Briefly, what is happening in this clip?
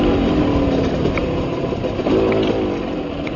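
KTM 200 EXC two-stroke single-cylinder dirt bike engine, heard close from the rider's helmet camera, its pitch rising and falling with the throttle through the whole stretch.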